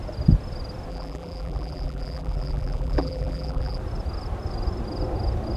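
An insect chirping steadily in a high-pitched rhythm, about three chirps a second, over a low rumbling background noise, with a single thump about half a second in.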